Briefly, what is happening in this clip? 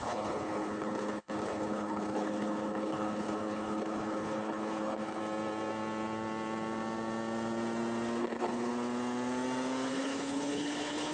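Honda NSR two-stroke motorcycle engine under way, its note climbing slowly with speed and dropping sharply at each of four upshifts.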